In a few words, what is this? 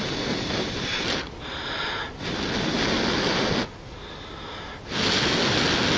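blowing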